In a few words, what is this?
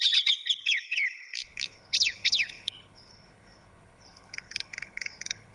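birds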